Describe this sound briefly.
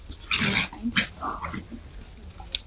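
Nine-and-a-half-week-old puppies play-fighting with short growls and barks.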